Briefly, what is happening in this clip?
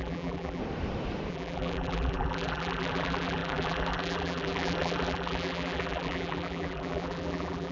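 Pacific Ocean surf washing in over a rocky beach.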